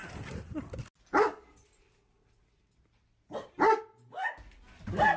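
A dog barking: one loud bark about one and a half seconds in, then, after a brief lull, a run of short barks from about three and a half seconds in, picking up again near the end.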